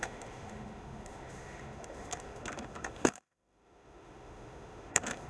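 Sharp clicks and rattles of a fishing rod and reel being handled and cast, over a steady background hiss. The loudest clicks come just after three seconds and again about five seconds in, and the sound cuts out for a moment between them.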